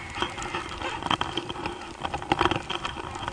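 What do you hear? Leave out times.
Wind rushing steadily over an action camera's microphone in tandem paraglider flight.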